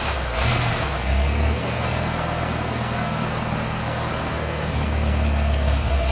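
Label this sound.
tractor engine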